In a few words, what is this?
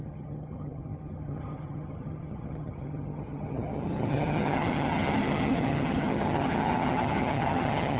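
freight train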